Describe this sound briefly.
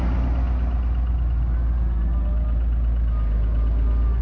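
Diesel engines of heavy construction machinery running, a wheeled excavator and a site dumper, with the engine pitch shifting a few times.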